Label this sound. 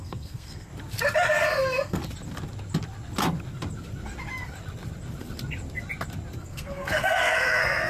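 rooster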